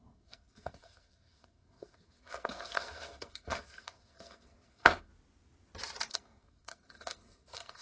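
Clear plastic accessory bags crinkling and rustling as they are picked up and handled in a cardboard box, with one sharp tap about four and a half seconds in and lighter clicks and rustles after it.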